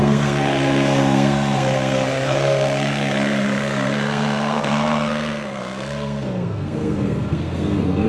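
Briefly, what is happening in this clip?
Side-by-side UTV engine revving hard as the buggy ploughs through a mud pit.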